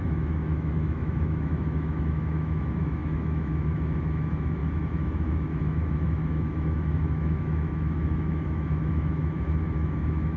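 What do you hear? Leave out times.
Airbus A320-200 cabin noise heard over the wing while climbing out after takeoff: a loud, constant engine drone with a thin steady whine above it.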